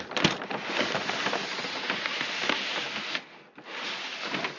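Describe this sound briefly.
Large sheets of white paper wrapping being pulled open, rustling and crackling.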